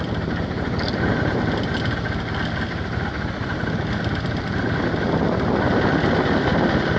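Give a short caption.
A boat's engine running steadily under a constant hiss.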